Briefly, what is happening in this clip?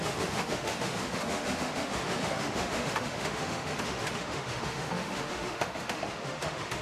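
Denver & Rio Grande Western #488, a K-36 narrow-gauge steam locomotive.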